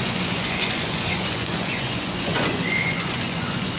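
Zucchini and carrot slices sizzling steadily on a hot outdoor grill, with a few light clicks of metal tongs against the grate. A bird chirps briefly, twice.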